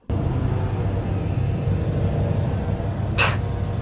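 TV drama soundtrack ambience: a steady low mechanical hum with hiss, cutting in abruptly just after the start, with one brief sharp sound about three and a half seconds in.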